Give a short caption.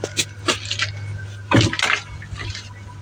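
Handling noise: rustles, clicks and scrapes as a phone is swung past leaves by a wooden porch railing.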